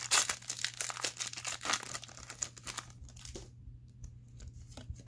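A Pokémon card booster pack wrapper crinkling and tearing as it is ripped open by hand. The crinkling stops about three seconds in, leaving only a few faint rustles.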